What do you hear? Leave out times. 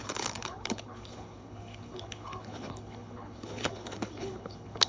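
Rustling and crinkling from close handling and movement, with scattered clicks over a steady low hum.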